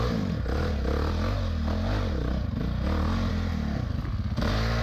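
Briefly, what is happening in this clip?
Honda CRF450X's single-cylinder four-stroke engine running close up under the rider, the revs rising and falling as it works up a steep, rocky trail at low speed. A few sharp knocks stand out over the engine.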